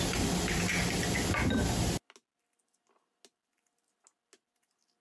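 Eggs cracked against the rim of a glass measuring cup: a few sharp taps and cracks, then the sound cuts out to silence about two seconds in.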